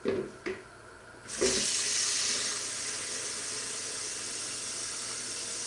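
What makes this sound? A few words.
water tap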